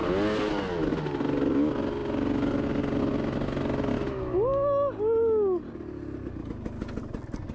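Dirt bike engine revving up and down as it climbs a grassy trail, then settling to a lower, rough running. About four and a half seconds in, two loud tones that each rise and fall stand out over the engine.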